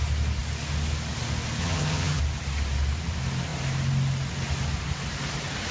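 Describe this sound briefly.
Car driving through a tunnel, heard from inside the cabin: a steady low rumble of engine and road noise.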